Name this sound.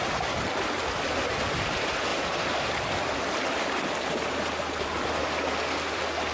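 sea waves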